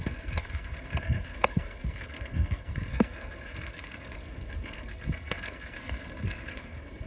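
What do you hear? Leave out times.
Bicycle being ridden along a paved road.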